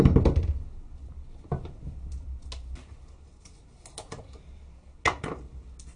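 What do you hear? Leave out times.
Hammer striking a metal punch against an old cleaver clamped in a bench vise, knocking off its old handle. Scattered single knocks.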